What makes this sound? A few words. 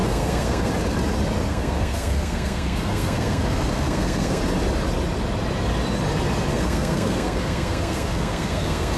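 freight train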